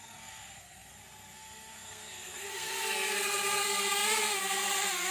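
DJI Spark quadcopter's propellers whining in flight. It grows much louder about two and a half seconds in as the drone comes close, and its pitch dips and recovers as it manoeuvres.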